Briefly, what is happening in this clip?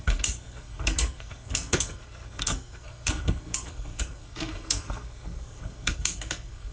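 Pororo plastic toy forklift being worked by hand.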